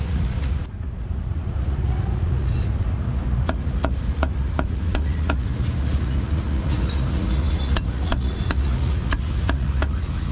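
Meat cleaver chopping cooked pork offal on a wooden chopping block: a run of sharp knocks, two or three a second, starting a few seconds in. Underneath is a low, steady rumble of street traffic.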